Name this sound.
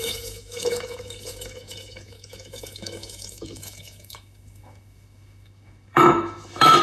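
water pouring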